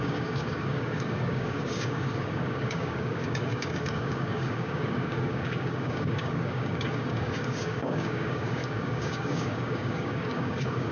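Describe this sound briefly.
Light clicks and taps of a screwdriver and small metal parts being worked on a scooter carburetor.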